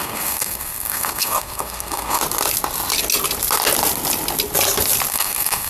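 Bubble wrap and a foil-lined insulating wrap crinkling as a parcel is cut and pulled open by hand, with irregular small crackles and snaps.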